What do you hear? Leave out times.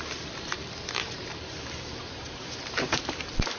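Papillon moving about on concrete close to the camera: scattered clicks and taps with rustling.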